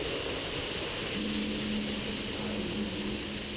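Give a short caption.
Artificial waterfall splashing down rockwork into a pool.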